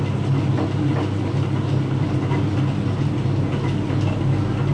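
Marker pen writing on a whiteboard: faint scratchy strokes and taps over a steady low hum.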